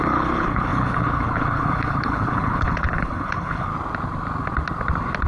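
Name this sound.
dirt bike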